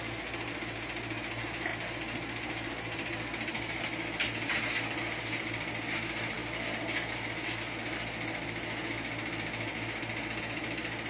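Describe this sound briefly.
Steady mechanical hum with a hiss behind it.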